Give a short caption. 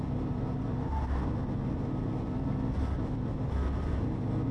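Motorcycle engine running while riding, heard with wind and road noise. The engine note rises and falls a few times as the throttle and gears change.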